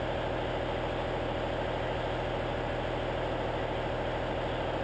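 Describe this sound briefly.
Cummins N14 inline-six diesel in a semi truck, idling steadily while it warms up after a cold start.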